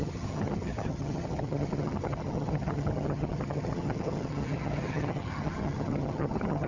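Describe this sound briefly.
Strong wind rushing over the microphone of a camera riding on a moving bicycle, a steady rumbling roar with constant crackle.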